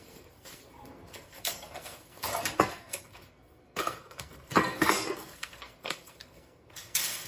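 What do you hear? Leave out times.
Plastic wrap crinkling and rustling while a dish drying rack is unpacked, with the rack's parts clattering and knocking together in irregular bursts.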